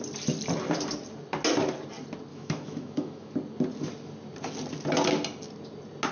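Kitchen tap running into a sink over fish in a plastic basket, with a fork clinking and scraping as the fish are scaled. A sharp clatter about one and a half seconds in is the loudest, and more clatters come near the end.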